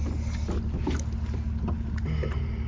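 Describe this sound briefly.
A steady low motor hum from the boat, with scattered knocks and rustles as a striped bass (rockfish) is handled and laid on a measuring board on the deck.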